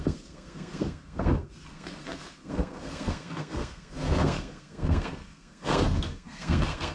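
A thick comforter being shaken out and flapped down onto a bed: fabric rustling and whooshing, with a few soft thumps as it lands.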